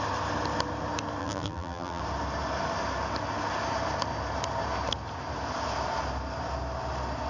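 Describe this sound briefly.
Three diesel-electric freight locomotives passing at close range: a Norfolk Southern GE Dash 8, a Union Pacific SD70M and a Norfolk Southern SD60. Their diesel engines make a loud, steady rumble, broken by occasional sharp clicks.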